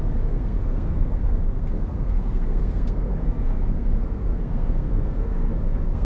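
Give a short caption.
Semi truck cruising at highway speed on a wet, snowy road, heard from inside the cab: steady engine and road noise.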